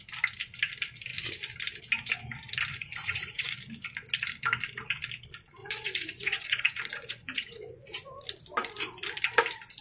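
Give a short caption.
Chicken nuggets sizzling and crackling in hot frying oil in a pan.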